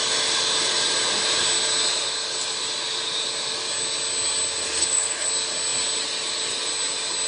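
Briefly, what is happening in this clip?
Shop-Vac wet/dry vacuum running steadily, sucking dog hair out of car floor carpet through its hose and narrow nozzle, with a steady whine over the rush of air.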